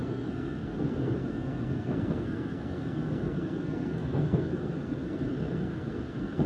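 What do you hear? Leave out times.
JR Central 313 series electric multiple unit running into a station, heard from inside the leading car: wheels rumbling on the rails over the pointwork, easing off as the train slows.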